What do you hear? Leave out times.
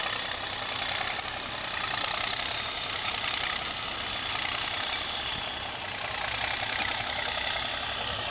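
Diesel engine of a MAN off-road trial truck running steadily as the truck crawls over rough, rocky ground.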